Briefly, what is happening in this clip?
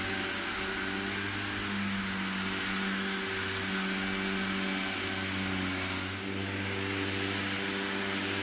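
John Deere tractor running steadily under load while its front and side mowers cut standing grass.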